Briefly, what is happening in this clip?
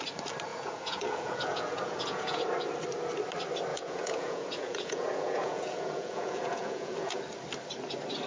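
Small clicks, taps and scraping of tools being handled and marking out on a wooden bench. After a short silence, a Ryobi angle grinder is switched on: its whine rises quickly and settles into a steady whine with a hiss as the disc runs free.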